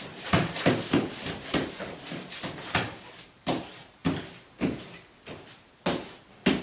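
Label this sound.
pasting brush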